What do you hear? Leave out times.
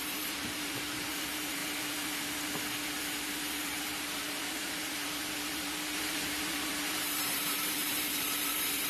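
Vertical log band saw with a 22 kW main motor running steadily, its blade sawing through a log on the carriage.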